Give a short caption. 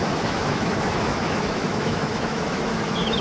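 Steady buzzing hum of insects over an even hiss.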